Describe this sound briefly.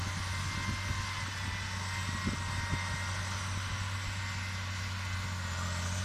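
Heavy diesel engine running steadily under load, a constant low drone.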